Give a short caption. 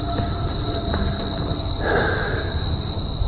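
Steady, high-pitched chorus of insects in woodland, with scattered light crunches and rustles of footsteps through dry leaf litter and camera handling.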